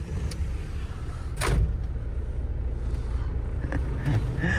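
Vehicle engine running steadily, heard from inside the cabin, with a single loud thump about one and a half seconds in.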